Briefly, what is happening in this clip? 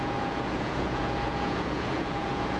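Boeing 787-8 jet engines running at idle during pushback: a steady, even roar with a faint high whine held on one pitch.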